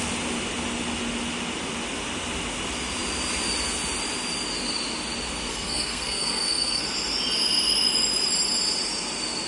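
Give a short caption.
Madrid Metro series 2000A electric train at an underground platform: a steady rumble and hum of the train.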